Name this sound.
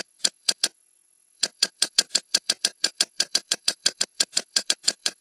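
UI click sound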